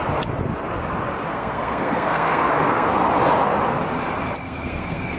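City street traffic: a passing car's tyre and engine noise swells to a peak about three and a half seconds in and falls away about a second later.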